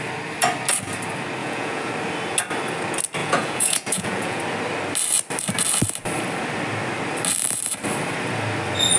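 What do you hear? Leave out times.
Stick arc welding on the steel mudguard bracket: the electrode crackles and sputters unevenly.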